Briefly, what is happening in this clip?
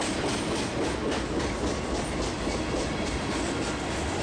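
Freight train of tank cars and covered hoppers rolling past close by: a steady, loud rumble of steel wheels on rail, with clickety-clack as the wheels cross the rail joints.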